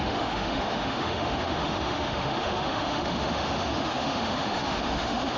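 Water rushing steadily over a low weir and small waterfall, an even, unbroken white-water sound.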